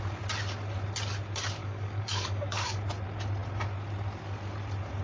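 Metal slotted spatula scraping and tapping against a steel wok while stirring a thick, saucy stew of chicken gizzards and liver: a series of short, irregular scrapes and clinks over a steady low hum.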